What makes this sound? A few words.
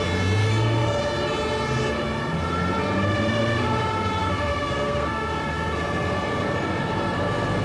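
siren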